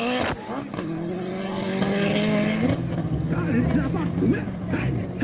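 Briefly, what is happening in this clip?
Drag-racing car accelerating hard off the line and down the strip.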